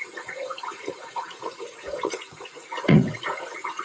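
Bathroom faucet running steadily into the sink, with a brief, louder thump about three seconds in.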